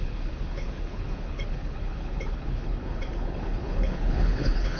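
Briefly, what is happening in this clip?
Steady low rumble of vehicle noise.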